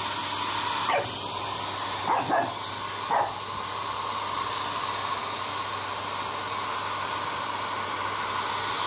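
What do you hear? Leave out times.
Handheld hairdryer blowing steadily while a French bulldog puppy barks at it.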